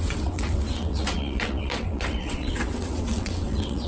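A deck of tarot cards being shuffled and handled in the hands: a string of soft, irregular clicks and taps.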